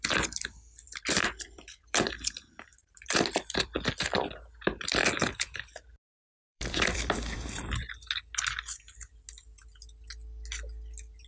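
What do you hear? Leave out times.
Yellow slime being peeled from a silicone mold and squeezed by hand: sticky, crackly squelches in short bursts.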